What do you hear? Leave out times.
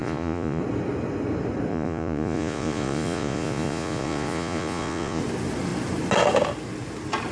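Pot and wooden spoon being handled over a steady background hum.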